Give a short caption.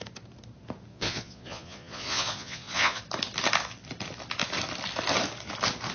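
A trading-card pack wrapper being crinkled and torn open, with scattered light crackles and taps throughout.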